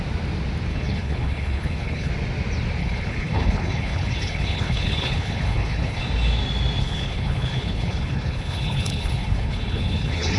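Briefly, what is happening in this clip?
Young puppies whimpering: a few short high squeaks early on.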